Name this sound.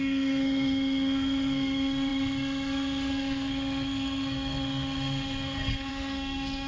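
power tool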